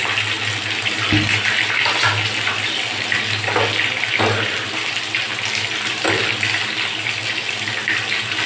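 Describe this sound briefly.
Steady bubbling hiss of a pan of sardines and water spinach (kangkong) boiling, beside a pan of chicken frying on a gas stove, with a few short clicks of a spatula against the pan as it is stirred.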